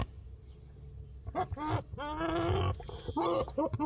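Goat bleating several times, with one long wavering call about two seconds in and a shorter, louder one near the end.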